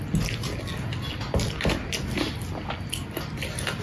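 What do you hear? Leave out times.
A person chewing mouthfuls of rice and chicken curry eaten by hand, with scattered sharp clicks.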